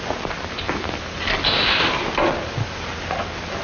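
Curtains being drawn shut: a swish of about half a second near the middle, with a few light clicks and knocks around it, over the steady hiss of an old film soundtrack.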